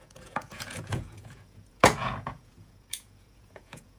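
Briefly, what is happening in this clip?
Handling noise close to the microphone: irregular knocks, clicks and rustles of things being picked up and set down.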